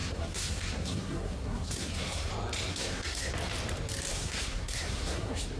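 Press still cameras clicking and winding on in rapid, irregular bursts, many shutters at once, over a low murmur of voices in the room.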